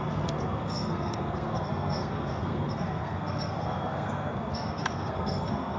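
Field crickets chirping, about two short chirps a second, over a steady low background rumble, with a faint click or two.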